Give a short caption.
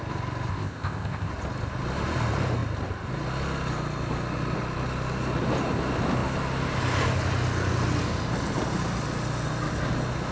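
Motorcycle engine running steadily while riding, under a constant rush of road and wind noise.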